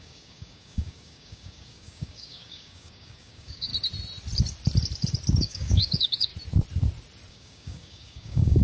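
Wind gusting across the microphone in low, irregular rumbling thumps, loudest in the middle and again just before the end. A small bird gives a quick run of high chirping notes in the middle.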